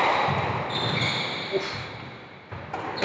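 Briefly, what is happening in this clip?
Squash rally.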